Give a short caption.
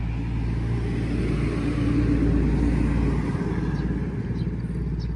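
A motor vehicle's engine passing by.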